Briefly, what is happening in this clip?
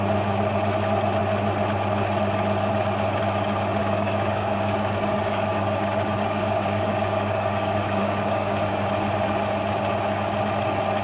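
Metal lathe switched on and running steadily, a constant motor and gearing hum, while a boring bar is fed through the centre bore of a brass flywheel to true it.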